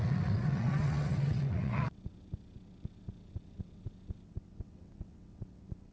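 Trackside motorcycle engines and voices that cut off abruptly about one and a half seconds in, leaving a low electrical hum with faint ticking about four times a second as the recording ends.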